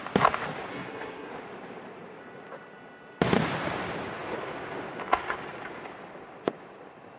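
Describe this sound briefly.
Aerial firework shells bursting.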